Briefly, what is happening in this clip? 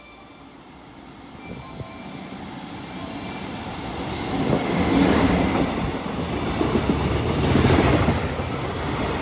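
An EF64 electric locomotive hauling a container freight train passes through a station without stopping.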